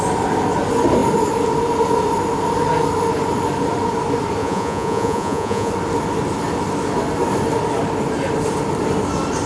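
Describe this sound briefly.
Interior running noise of an SMRT C751B metro train on elevated track.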